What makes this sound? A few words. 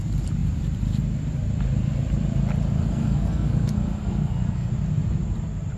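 monkey chewing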